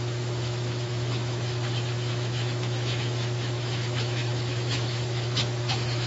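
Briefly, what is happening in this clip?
Brush mixing paint on a paper plate.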